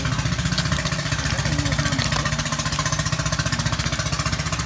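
Small boat engine idling steadily, a fast, even low chugging.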